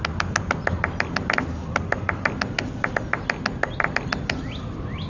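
Sparse clapping from a small group of people, about two dozen uneven claps over four seconds before it dies out.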